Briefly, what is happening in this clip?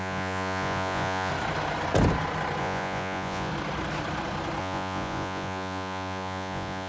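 Hino Profia heavy truck's diesel engine idling steadily.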